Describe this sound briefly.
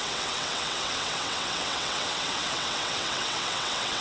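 Model jet turbine (JetCat) running steadily in flight, heard from a camera mounted just behind its exhaust nozzle. A loud, continuous rush of exhaust and airflow with a faint steady high whine.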